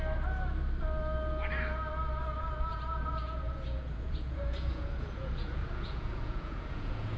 滿州鄉公所, Manzhou Township, Pingtung County - Village center
Bird cry, Traffic sound, Village center, vendor, Dog barking
Manzhou Township, Pingtung County, Taiwan, 2 April 2018, ~16:00